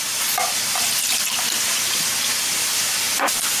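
Ground beef and onion sizzling as they brown in a frying pan, a steady hiss, with a few light clicks of a utensil, the sharpest about three and a half seconds in.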